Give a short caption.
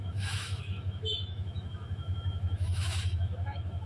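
Diesel locomotive of a coal train approaching head-on, its engine making a low, steady rumble, with three short hisses along the way.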